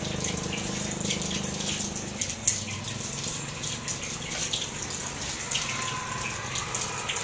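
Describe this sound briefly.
Water running and splashing onto plants and pots, with scattered drips.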